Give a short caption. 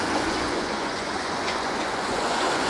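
Small waves washing onto a sandy shore, the surf swelling and fading in slow surges.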